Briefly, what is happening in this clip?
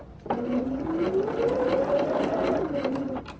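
Electric sewing machine stitching through nylon poly strapping in several short runs with pauses between.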